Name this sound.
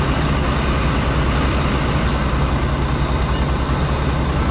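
diesel engine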